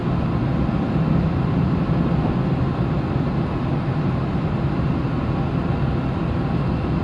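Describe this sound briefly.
Diesel railcar running on the line, heard from inside the passenger cabin: a steady engine drone over the rolling rumble of the wheels on the rails.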